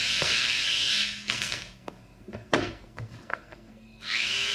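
Picoo Z micro helicopter's small electric motor whining, spinning down about a second in. A few light clicks and knocks follow on the wooden floor, then the motor starts again sharply at about four seconds.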